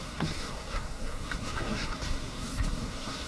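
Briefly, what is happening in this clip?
A few sharp knocks and bumps with rustling, from someone climbing into a plastic sleeping capsule and handling the camera.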